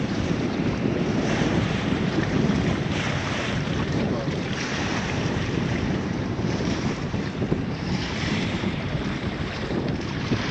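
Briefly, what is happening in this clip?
Strong wind buffeting the microphone over waves breaking and splashing against rocks.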